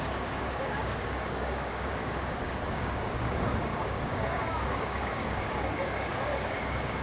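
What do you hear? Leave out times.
Heavy diesel engine running steadily with a low throb, with indistinct voices over it.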